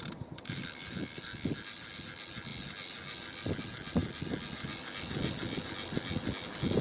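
Spinning fishing reel being cranked steadily, a continuous fast gear whirr, as line is wound in under the load of a bent rod. It starts about a third of half a second in, with uneven low knocks through it.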